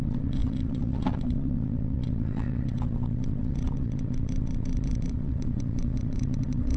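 Snowmobile engine running steadily under way, with scattered light clicks over the drone. Its pitch rises near the end as it speeds up.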